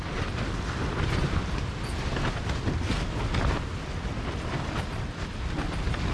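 Gale-force wind buffeting a tent from inside: a steady rush and rumble with the fabric flapping and snapping in gusts every second or so, the loudest snap about three and a half seconds in.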